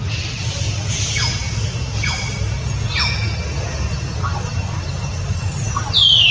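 A string of short, high-pitched animal calls, each falling quickly in pitch and coming about once a second, then a louder falling squeal near the end. A steady low rumble runs beneath them.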